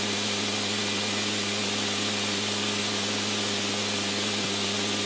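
Steady static hiss with a constant low hum underneath, unchanging throughout.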